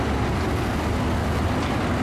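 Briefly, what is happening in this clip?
Diesel engines of earthmoving machines, a crawler bulldozer and a wheel loader, running steadily.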